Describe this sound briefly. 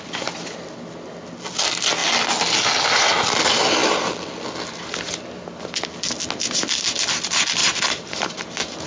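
Brown paper LindHaus vacuum cleaner bag being cut and torn open along its length, the stiff paper crinkling and crackling in several spells.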